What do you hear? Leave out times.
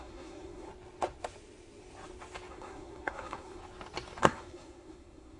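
Insulated plastic-handled screwdrivers handled in a fabric tool case: scattered light clicks and taps with some rubbing as tools slide in and out of their elastic loops.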